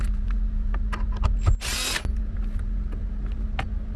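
Cordless drill-driver with a socket running in one short burst of about half a second, backing out a 10 mm dash bolt, with scattered sharp clicks of the socket and tool against the bolt and panel.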